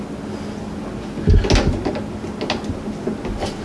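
Plastic sink drain pipes clicking and knocking as they are pushed together and a beveled slip-joint fitting is worked into its seat, in a few light taps with the loudest cluster about one and a half seconds in.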